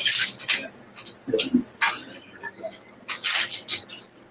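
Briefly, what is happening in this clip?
A run of short, irregular handling noises: light clicks, taps and brief scuffs of small hard objects, about a dozen spread unevenly.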